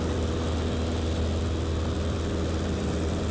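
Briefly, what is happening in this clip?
Cessna 140A's single piston engine and propeller, a steady unbroken drone. A strong low hum lies under it, and its pitch holds constant with no change in power.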